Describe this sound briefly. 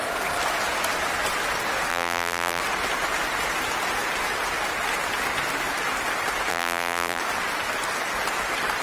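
A large concert-hall audience applauding steadily.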